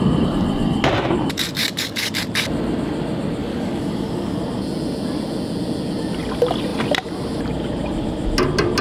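Steady hiss around a stainless stockpot of crab boil on a burner, with a run of quick clicks about one and a half seconds in and another near the end as the pot is stirred with a metal ladle.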